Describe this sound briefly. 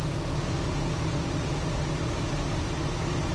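CubCrafters Carbon Cub FX-3's piston engine and propeller running steadily, heard from inside the cockpit as a loud, deep, even drone.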